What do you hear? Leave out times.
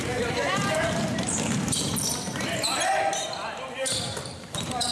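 Live basketball game in a large gym: a basketball dribbled on a hardwood court amid many short thuds and knocks, with players' and spectators' voices calling out. Everything echoes in the hall.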